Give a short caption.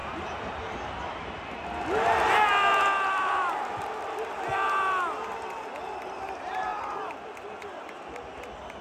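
Football stadium crowd.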